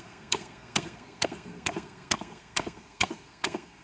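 Stone pestle pounding garlic, red chilies and salt in a stone mortar: steady sharp knocks, a little over two a second.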